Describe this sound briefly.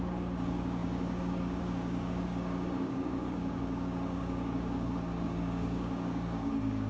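Lamborghini Huracán's V10 idling steadily.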